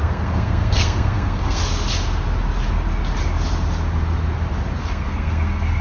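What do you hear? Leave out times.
Steady low rumble of background noise, with scattered light clicks and scuffs of footsteps on concrete.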